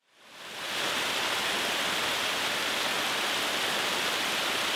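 Steady rush of water cascading down a stacked-rock waterfall, fading in from silence over the first second.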